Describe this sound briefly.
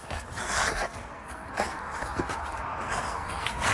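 Footsteps crunching irregularly on crusty spring snow.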